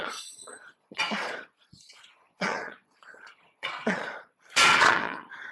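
A man grunting and exhaling hard with each pull through the last straining reps of a heavy set, about one burst every second or so, with a louder, longer burst about four and a half seconds in as the set ends.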